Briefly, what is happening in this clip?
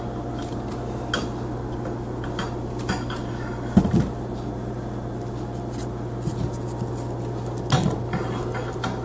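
Hands handling parts inside a PC case: scattered light clicks and knocks of plastic and metal.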